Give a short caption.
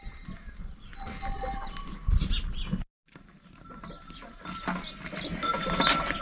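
Farmyard sounds of livestock calling, in three short stretches that each cut off abruptly.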